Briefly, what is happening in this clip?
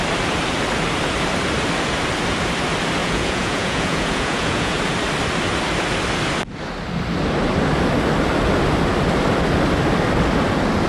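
Steady rush of a mountain river or waterfall.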